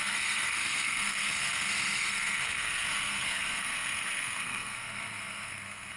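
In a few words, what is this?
motorcycle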